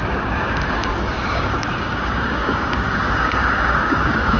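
Steady rush of wind and choppy sea water around a kayak, with a few faint ticks.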